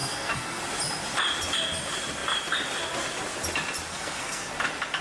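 Automatic chocolate cream jar-filling line running, a steady mechanical noise with irregular sharp clicks and clinks of glass jars moving along the conveyor. A brief high ringing tone sounds in the first half.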